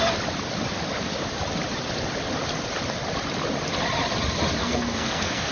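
Steady rush of muddy flash-flood water flowing across a wadi bed.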